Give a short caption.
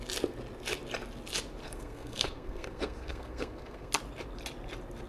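A person biting into and chewing a mouthful of food.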